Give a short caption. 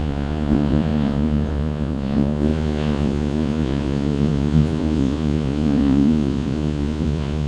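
Vienna U-Bahn metro train braking into a station, heard from inside the car: a low rumble with a motor whine of several tones falling slowly in pitch as the train slows to a stop.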